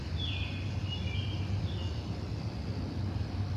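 A songbird singing two short phrases of chirping, stepped notes, one at the start and one near the end, over a steady low background rumble.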